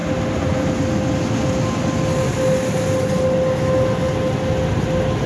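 Automatic car wash spraying water over the car, heard from inside the cabin: a steady rushing hiss of water on the roof and glass with a steady machine hum under it.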